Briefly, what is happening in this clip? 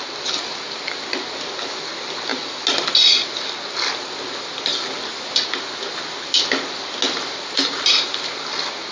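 Steel spoon stirring peanuts frying in oil inside a perforated steel frying basket.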